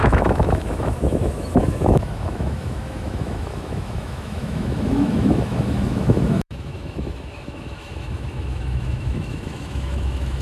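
Cars moving along a street, with engine and tyre rumble and wind gusting on the microphone. There are two sharp knocks about two seconds in, and the sound cuts abruptly about two-thirds through, after which the rumble is quieter.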